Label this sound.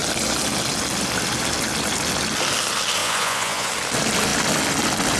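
simmering curry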